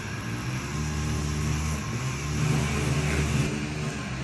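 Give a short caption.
A motor vehicle's engine running close by over street noise, its pitch shifting a few times.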